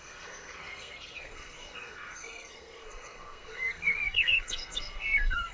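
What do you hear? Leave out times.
Dawn chorus of several small birds chirping and singing over and over, with a low wind rumble on the microphone.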